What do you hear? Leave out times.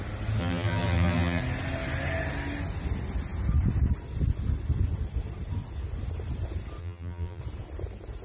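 Outdoor parking-lot ambience.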